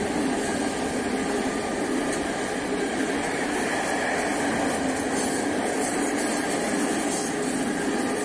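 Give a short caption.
Freight train of high-sided open wagons rolling past, its wheels running on the rails with a loud, steady noise.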